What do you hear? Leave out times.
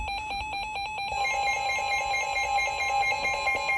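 Weather alert radios sounding their warning alarm.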